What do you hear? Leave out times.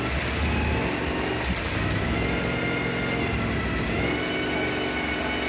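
Duqueine D08 LMP3 car's Nissan 5.6-litre V8 running at idle in the garage.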